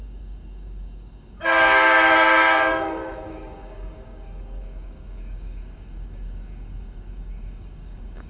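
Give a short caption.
F40 diesel locomotive's air horn sounding a chord.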